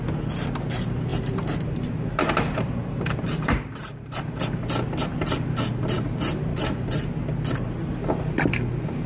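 Socket ratchet clicking in quick runs of about three clicks a second as it backs out 10 mm hex nuts, with a louder knock about three and a half seconds in.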